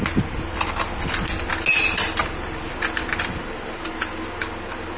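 Clear plastic cassette tape case being handled as its paper insert is fitted back in, giving irregular clicks and plastic knocks, with the loudest snap about two seconds in.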